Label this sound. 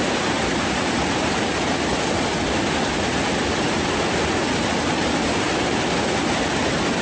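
river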